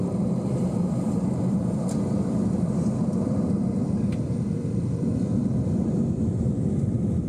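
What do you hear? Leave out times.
Airbus A321 jet engines heard from inside the cabin.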